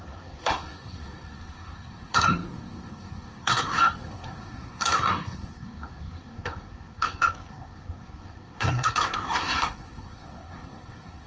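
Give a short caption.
Chicken pieces frying in hot oil in a wok with a steady low sizzle, while a spatula strikes and scrapes the pan to turn them. There are about a dozen sharp clanks at uneven intervals.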